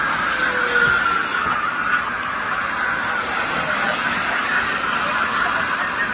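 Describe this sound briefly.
City street traffic: a steady hum of cars.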